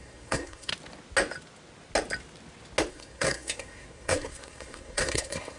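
Hand pick striking a coal seam seven times in a fairly even rhythm, one sharp chinking blow a little under every second, chipping coal from the face.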